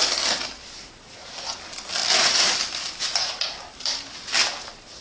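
A nylon sling pack being handled as a foam pad is pulled out of it: two longer scraping rasps of fabric, then a few sharp clicks.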